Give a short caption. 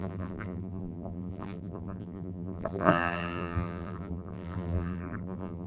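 Close-up chewing and biting of a crispy fried chicken sandwich (McDonald's McCrispy): steady crunching and wet mouth clicks.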